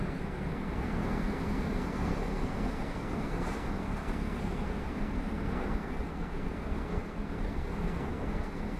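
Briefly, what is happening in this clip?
Motorcycle engines running steadily at highway cruising speed, with road noise.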